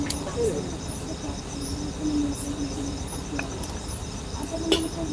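Crickets chirping steadily and faintly, with a few short, soft, low hums and two sharp clicks.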